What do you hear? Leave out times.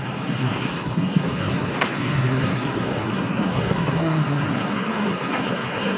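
A motor vehicle's engine running steadily under a constant rushing noise, its pitch drifting slowly.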